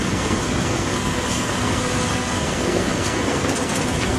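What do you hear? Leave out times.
Coal hopper cars of a freight train rolling past at close range: a steady rumble with wheels clicking over the rail joints.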